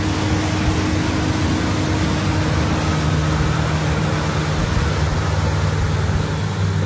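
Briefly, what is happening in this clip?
Yanmar YH590 combine harvester working through rice, its diesel engine and threshing machinery giving a steady, loud drone with a low hum underneath.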